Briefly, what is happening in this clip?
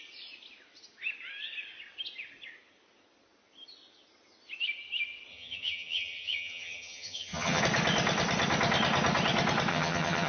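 Birds chirping and calling.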